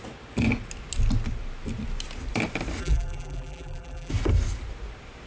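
Jeans being tossed aside and pulled from a cardboard box: a handful of sharp knocks and thumps with rustling handling noise between them.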